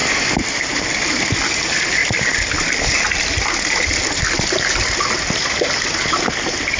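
Steady trickle of water from garden fountains and narrow water channels, with scattered light clicks and one sharper knock about half a second in.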